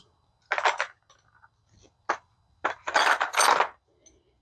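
Small metal hand tools clinking and rattling against each other as they are picked up and sorted. The sound comes as a string of short clinks and rattles, the longest a little past the middle.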